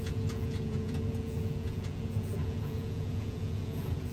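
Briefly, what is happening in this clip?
Excavator's diesel engine running steadily with a constant hydraulic whine, heard from inside the cab as the grapple swings and lowers.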